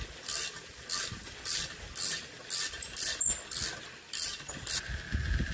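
A hand tool scraping in a valve guide of a Mitsubishi 4G93 aluminium cylinder head: about nine short, scratchy metal-on-metal strokes, a little under two a second. A low rumble comes in about four and a half seconds in.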